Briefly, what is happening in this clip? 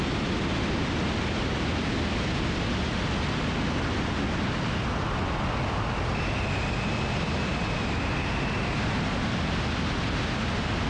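Heavy wind rush over a wing-mounted microphone in flight, with the Yak-52's nine-cylinder radial engine running steadily beneath it.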